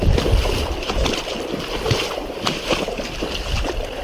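Feet wading through a shallow creek: water sloshing and splashing with each step, with irregular small ticks over a steady wash of water.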